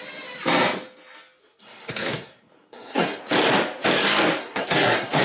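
Cordless impact driver hammering cabinet screws with fender washers through a steel Unistrut channel into the ceiling joists, in a run of short bursts, more closely spaced in the second half.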